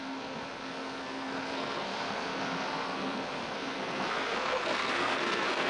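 Steady rushing outdoor noise, with a faint steady hum that fades out about one and a half seconds in; the rushing grows rougher and a little louder about four seconds in.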